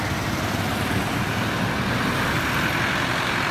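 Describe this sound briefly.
Road traffic passing close by: a small truck, cars and motorcycles with engines running and tyres on the road, steady throughout.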